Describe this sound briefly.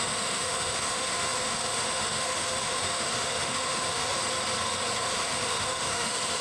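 Retrofitted Hardinge HXL CNC lathe running a cutting cycle: a steady machine whir of spindle and drives.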